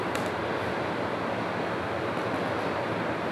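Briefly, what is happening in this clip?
A steady, even hiss of noise.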